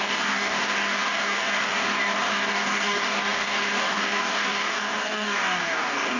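Electric stand mixer running at speed, its flat beater creaming shortening and sugar in a steel bowl with a steady motor hum. About five seconds in, the motor winds down and its hum falls in pitch.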